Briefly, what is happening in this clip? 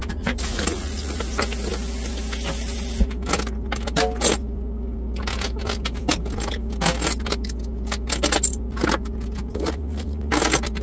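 Metal cutlery and kitchen utensils clinking and clattering irregularly as they are picked up, moved and set down by hand in a drawer and a plastic cutlery tray. A steady low hum runs underneath.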